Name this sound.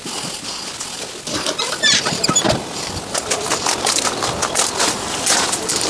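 footsteps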